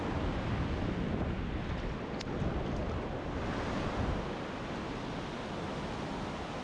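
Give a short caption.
Ocean surf breaking and washing up the sand.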